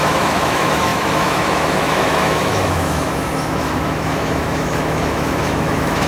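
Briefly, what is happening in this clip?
Wood-Mizer band sawmill running steadily, an engine hum under a loud hiss.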